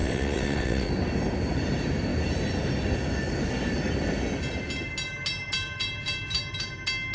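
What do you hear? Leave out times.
Freight train cars rolling past, with steady wheel noise and thin squealing from the wheels.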